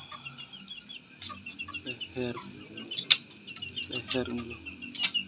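Crickets and other insects chirping steadily: a continuous high trill with rapid repeating chirps under it. A few short low vocal sounds come through in the middle, and a sharp click comes about three seconds in.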